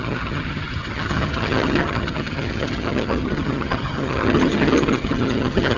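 Mountain bike running down a dry dirt trail: steady tyre noise over packed dirt and loose rock, with scattered knocks and rattles from the bike.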